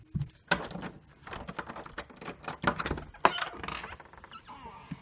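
Quick rattling clicks of a door's latch and handle as the door is unlocked and opened. They last about three seconds and then die away.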